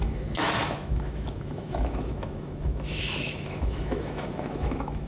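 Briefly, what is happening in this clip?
Cardboard parcel box being opened by hand.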